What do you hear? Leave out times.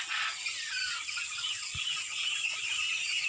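A flock of caged Japanese quail chirping in a dense, continuous chatter.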